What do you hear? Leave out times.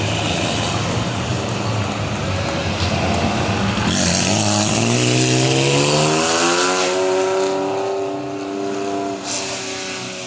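Several small rally cars driving through a hairpin one after another, their engines revving up and down, the pitch climbing and dropping again and again as they shift.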